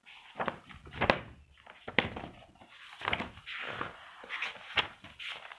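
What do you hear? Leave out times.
Pages of a thick book being flipped through by hand: a series of quick papery rustles and flaps, one after another, with a few sharper page snaps.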